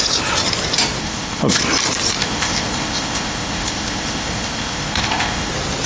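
Small model-kit parts being handled and fitted by hand: a few faint clicks and taps. There is a duller knock about one and a half seconds in and a sharp click near the end.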